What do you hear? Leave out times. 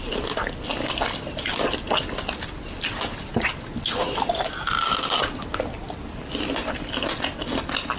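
Close-miked eating: irregular biting, chewing and wet mouth clicks.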